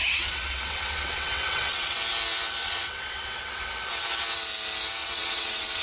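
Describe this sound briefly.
Hand grinder with a sanding disc grinding the cutting edge of a brush cutter blade.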